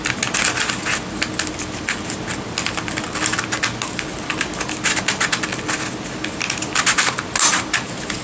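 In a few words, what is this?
twisty puzzle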